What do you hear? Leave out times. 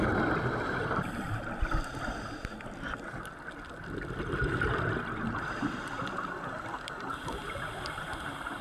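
Scuba divers' breathing heard underwater through the camera housing.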